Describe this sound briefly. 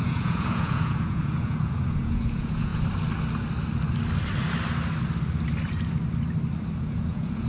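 Wind rumbling on the microphone outdoors.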